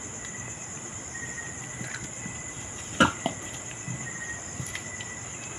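Night insects, such as crickets, chirring in a steady high drone, with a short sharp tap about two and a half seconds in and a fainter one just after.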